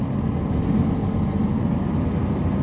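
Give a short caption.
Bus interior: the Cummins ISL9 inline-six diesel of a 2011 NABI 40-SFW transit bus runs with a steady hum.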